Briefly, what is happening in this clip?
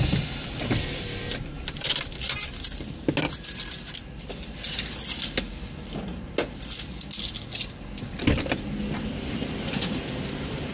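Car driving, with a steady road rumble and scattered clicks and rattles.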